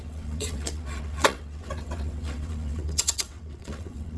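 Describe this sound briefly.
Metal clinks and knocks as a lawnmower blade is seated on its blade adapter and the bolt started. Later come quick runs of ratchet-wrench clicks as the blade bolt is run down, all over a steady low hum.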